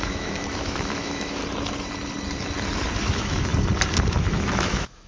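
Wind buffeting the microphone and tyre rumble from an electric unicycle riding fast over a rough dirt trail, with a faint steady hum and a few sharp knocks. The sound cuts off abruptly near the end.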